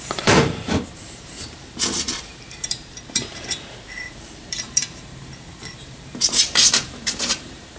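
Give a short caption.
Scattered metallic clinks, clicks and knocks as a shovelhead cylinder head with its valve springs, keepers and a C-clamp valve spring compressor is handled during valve assembly.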